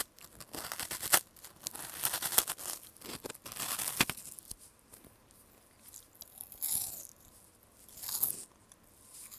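Close-up crunching and chewing of an Umaibo puffed corn snack stick, bitten straight from its wrapper. Dense crisp cracks for about five seconds, then it settles into quieter chewing with a few softer sounds.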